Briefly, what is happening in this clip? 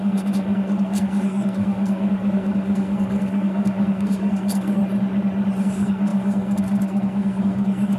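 A steady low hum, with faint scratches and ticks of a bamboo pen on card as ink strokes and dots are laid down.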